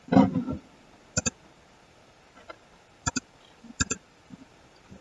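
Computer mouse clicks, coming in quick pairs three times, with a short soft noise near the start.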